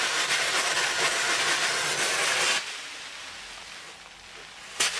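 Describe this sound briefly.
Sandblasting gun firing abrasive with compressed air onto a bare steel moped frame.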